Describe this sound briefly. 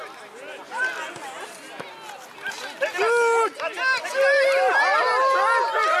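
Many young children's voices shouting and chattering over one another, high-pitched, with no single voice clear enough to make out words.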